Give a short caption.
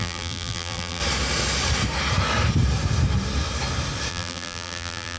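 Gas cutting torch hissing steadily as it cuts into the weld on an excavator boom pin's end.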